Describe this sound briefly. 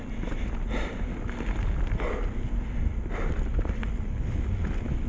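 Mountain bike riding fast down a muddy dirt trail: wind rushing over the camera microphone, with tyre noise and frequent knocks and rattles of the bike over bumps.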